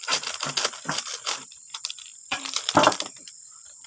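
Plastic packet crinkling and crackling as it is cut open with scissors and handled, in irregular sharp crackles, the loudest about three seconds in.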